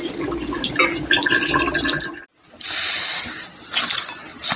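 Metal ladle stirring a liquid chicken curry in a metal pot, faint and wet. The stirring stops about halfway through, leaving only faint scattered sounds.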